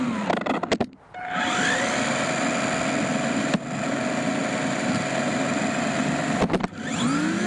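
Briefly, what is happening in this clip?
Whine of a WLtoys K989 remote-control car's electric motor and gears running at speed, with tyre and road noise, heard from a camera riding on the car.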